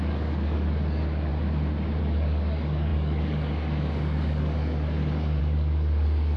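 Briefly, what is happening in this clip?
Steady low drone of a diesel-electric locomotive engine running, under a wash of general noise.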